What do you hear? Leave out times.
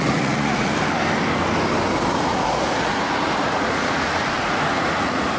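Emergency vehicle sirens in busy road traffic.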